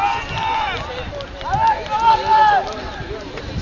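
Men's raised voices shouting calls from the field, in two bursts: one at the start and a longer one about halfway through, over a low outdoor rumble.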